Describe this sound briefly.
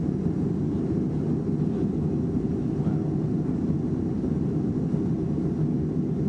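Cabin noise of a Boeing 737-400 taxiing on its CFM56 engines at low thrust: a steady, loud rumble and hum that holds even throughout, heard from inside the cabin over the wing.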